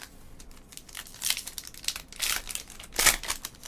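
Foil wrapper of a trading card pack crinkling and tearing as it is handled and peeled open, in a few separate crackling bursts, the loudest about three seconds in.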